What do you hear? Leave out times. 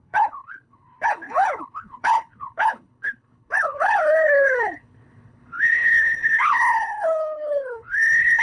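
Small dog 'singing': high-pitched howls that slide and warble, starting with quick short notes and moving into long howls that fall steeply in pitch.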